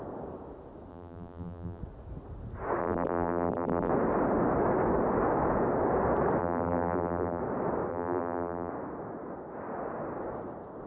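Volcanic eruption sound: a loud, low rumbling roar that swells abruptly about two and a half seconds in, slowly eases, and surges again near the end.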